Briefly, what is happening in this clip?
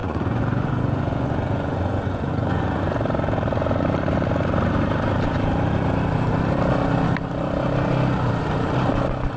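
Sport quad (ATV) engine running under way, heard from the rider's seat, with the engine note rising and easing off as the throttle is worked.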